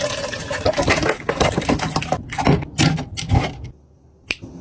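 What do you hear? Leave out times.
A dish brush and a sponge scrub a plastic sink mat and a soapy stainless-steel sink and drainboard in rough, repeated rubbing strokes.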